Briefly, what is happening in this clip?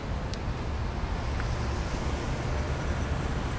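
A steady low rumble.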